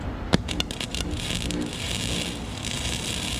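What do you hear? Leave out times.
Gasless flux-core wire welder arc welding a steel pipe joint.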